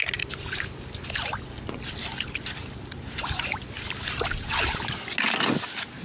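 Water sloshing and splashing in a shallow tide pool as a scallop is swished and rinsed by hand, in irregular short splashes and scrapes, with a louder burst about five seconds in.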